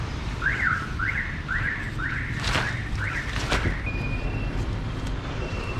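A vehicle alarm siren sounding: a run of rising whoops, about two a second, then a steady high tone that steps down near the end. Two short rustles of tent nylon being shaken come in the middle, over a steady low rumble.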